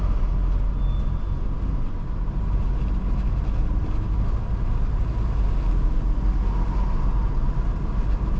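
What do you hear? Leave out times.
A car driving on a paved road: a steady low rumble of engine and tyre noise, with a faint steady tone above it.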